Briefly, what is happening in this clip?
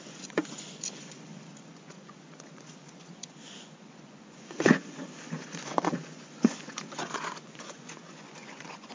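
Slush skimmer scooping in an ice-fishing hole, with water trickling and splashing back into the hole. Scattered knocks and taps from handling gear on the ice.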